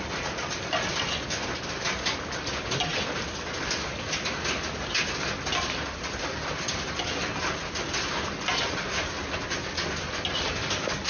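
A metal fork and spatula clinking and scraping against a metal wok as chicken pieces and basil leaves are tossed, with scattered sharp clicks over a steady background hiss.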